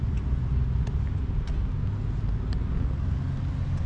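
Steady low rumble of distant road traffic, with a few faint ticks scattered through it.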